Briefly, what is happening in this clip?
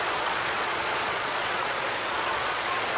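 Steady rush of a waterfall.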